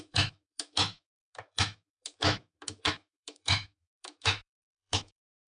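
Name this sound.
magnetic balls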